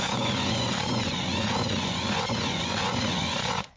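Cordless drill driving a paddle mixer through damp groundbait earth in a plastic bucket, the motor's whine wavering in pitch as the load changes. The drill stops near the end.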